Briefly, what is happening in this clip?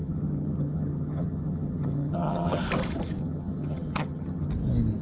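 Steady low rumble of wind and water around a small plastic kayak on open water.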